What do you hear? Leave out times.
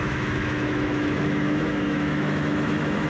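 Vintage Rupp Nitro free-air snowmobile's two-stroke engine running hard through an ice-oval race, with other race sleds running alongside.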